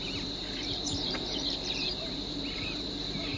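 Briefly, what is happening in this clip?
Grassland ambience: a steady high insect drone throughout.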